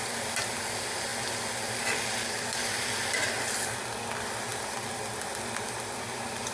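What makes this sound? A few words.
sizzling steak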